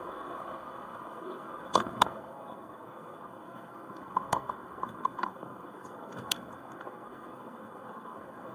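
Steady road noise of a car driving, with two sharp clicks about two seconds in, a cluster of lighter clicks a little past halfway, and a single click shortly after.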